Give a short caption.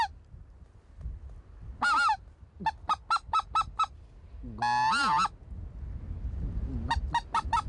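Goose call blown by a hunter to imitate greater white-fronted geese.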